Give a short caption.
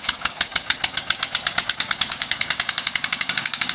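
Eicher 241 tractor's single-cylinder diesel engine pulling hard up a sandy slope at full throttle. Its exhaust beats start slow and come faster and louder as it climbs under load.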